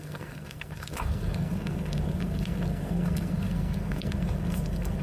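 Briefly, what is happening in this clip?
Several kittens and cats lapping cat milk from a dish: an irregular run of small, quick licking clicks, over a low steady hum.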